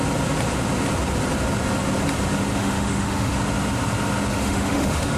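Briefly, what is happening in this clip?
Inside a moving coach: the Cummins Westport ISX12 G natural-gas engine of a 2016 MCI D4500CT running steadily under way, over road and tyre noise, with a steady high whine. The engine's pitch shifts a little a few times.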